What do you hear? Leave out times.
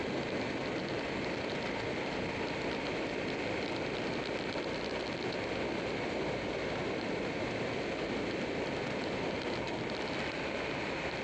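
Steady rush of wind and road noise at speed on a motorcycle-mounted camera, with the motorcycle's engine running underneath.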